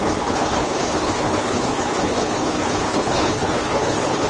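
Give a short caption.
Steady loud roar of water treatment plant equipment, with a steady hum running under it.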